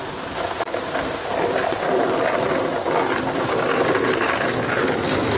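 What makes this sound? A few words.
wind, skateboard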